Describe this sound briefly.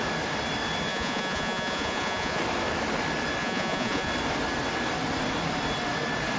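5-axis CNC milling machine running.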